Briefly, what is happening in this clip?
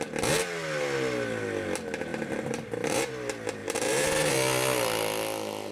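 Motorcycle engine being revved in repeated blips, each time the revs sinking slowly back toward idle.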